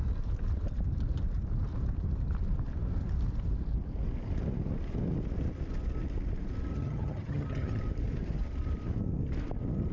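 Wind buffeting the microphone of a mountain bike moving fast along a dirt trail, a loud steady rumble with the bike rattling over the ground. A sharp knock comes about nine and a half seconds in.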